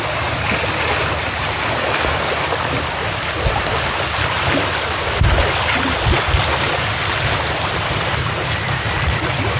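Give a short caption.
Shallow sea water lapping and trickling among shoreline rocks, a steady soft wash.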